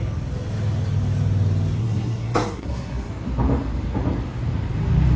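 Low rumble of road traffic going by, swelling louder after about five seconds. A sharp click comes about two and a half seconds in, followed by a couple of fainter taps.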